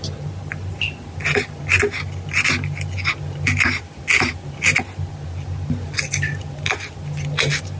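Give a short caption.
Kitchen knife slicing garlic, shallots and red chillies on a cutting board.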